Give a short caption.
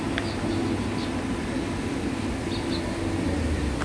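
Steady outdoor background hum and low rumble, like distant city traffic.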